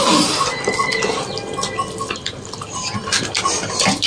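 Scattered wet clicks and smacks of people eating rice and egg curry with their hands, mixing the rice on their plates and chewing.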